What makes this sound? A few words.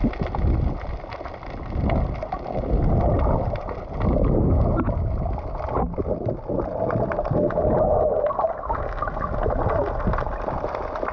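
underwater water noise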